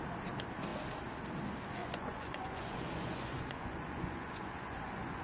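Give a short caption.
Steady, high-pitched chorus of night insects.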